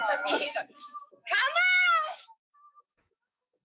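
A woman's high-pitched, drawn-out vocal cry that rises then falls, about one and a half seconds in, from exertion during the squat drill. It is preceded by a brief burst of voice at the start.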